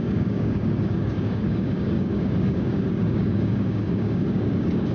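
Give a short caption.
Steady cabin noise aboard a Boeing 767-300 taxiing after landing: the engines run at low power with an even low hum and a faint, thin high-pitched whine.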